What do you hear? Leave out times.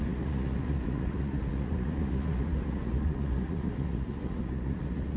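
Car engine and road noise heard from inside the cabin while driving.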